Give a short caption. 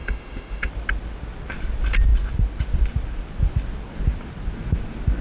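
A horse's hooves thudding dully on a leaf-covered dirt trail, heard from the saddle.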